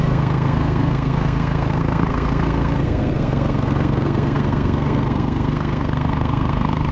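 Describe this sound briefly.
Royal Enfield Classic 500's single-cylinder engine running steadily at road speed, heard from the rider's seat.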